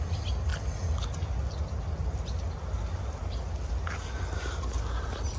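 Hens making occasional soft, short clucks and chirps while they feed, over a steady low rumble.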